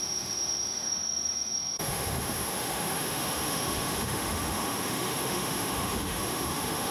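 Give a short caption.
Jet turbine whine over a loud, even rushing noise.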